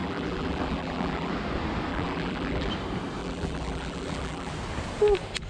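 Steady rush of water from a mountain waterfall and its stream. A brief voice sound and a sharp click come near the end.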